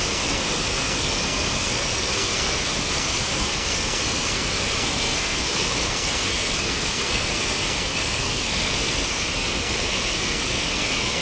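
Steady, loud rush of water cascading over a dam's overflow as a small waterfall, heard close by.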